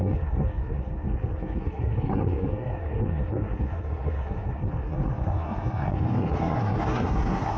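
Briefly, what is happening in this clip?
Wind rumbling on a helmet-mounted camera's microphone during a Onewheel GT ride, with a faint steady whine and scattered ticks and knocks.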